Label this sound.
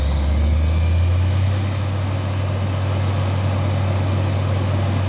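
drilling rig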